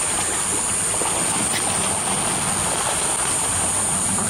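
Steady high-pitched drone of a cicada chorus, with one faint click a little under two seconds in.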